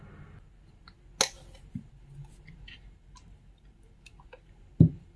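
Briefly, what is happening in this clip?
Glue and slime activator being stirred in a pink plastic bowl with a utensil.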